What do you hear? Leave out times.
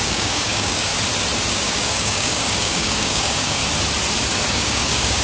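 Steady, even background hiss with a low hum underneath, unchanging throughout.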